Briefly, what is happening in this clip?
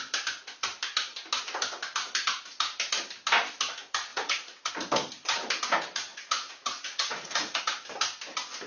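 Apples slapping into a man's hands as he juggles them and takes crunching bites out of one mid-juggle.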